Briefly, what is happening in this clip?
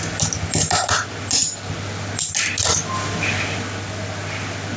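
Computer keyboard typing.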